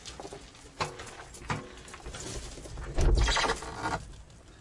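Wooden door of a log dugout being handled and pushed open: a few light knocks and clicks, then a loud scraping creak about three seconds in.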